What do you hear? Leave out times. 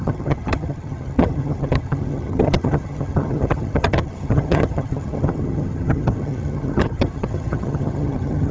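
Wind blowing over the phone's microphone from a moving vehicle.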